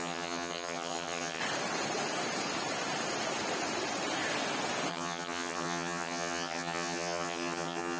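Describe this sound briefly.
Waterfall rushing: a steady, even hiss of falling water that grows slightly louder over the stretch.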